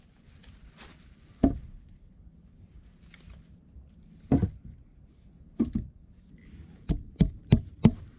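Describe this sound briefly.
Axe chopping into a log held down by hand.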